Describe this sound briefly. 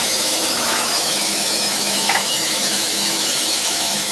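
Wood-Mizer LT15 band sawmill with an electric motor, its band blade sawing lengthwise through a squared timber: a steady, loud sawing noise.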